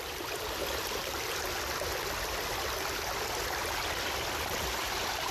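Shallow creek water running steadily over stones and fallen logs.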